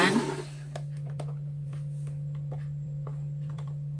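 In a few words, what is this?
hand mixer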